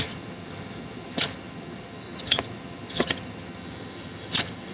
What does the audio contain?
Sound effects > Human sounds and actions
FIREIgnite lighter initial hissy sparkly sound not getting fire NMRV FSC2
trying to lioght a lighter but no fire comes up